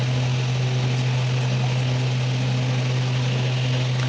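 Steady low hum with a faint even hiss behind it: background room noise, with no other distinct sound.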